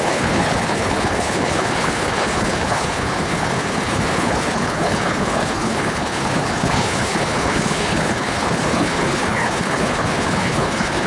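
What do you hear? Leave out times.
Steady rushing of white water from the Eisbach standing river wave, the fast-flowing river breaking into churning foam.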